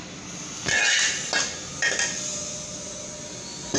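A slotted metal spoon scraping and clinking against a ceramic plate as egg keema is spread and pressed flat: a longer scrape about a second in, a few lighter clinks after it, and a sharp clack near the end.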